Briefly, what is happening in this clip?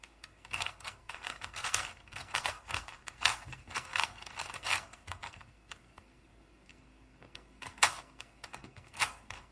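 Crazy 3x3 Plus Mars plastic puzzle cube being turned by hand: quick runs of clicking and clattering layer turns in several bursts, with short pauses between them.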